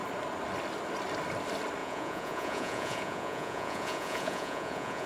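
Shallow river water running with a steady rush, with a few soft splashes of someone wading through it.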